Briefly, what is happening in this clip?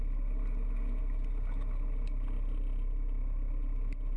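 Off-road vehicle's engine running steadily while it drives through dense tall grass, over a loud low rumble, with a few brief knocks.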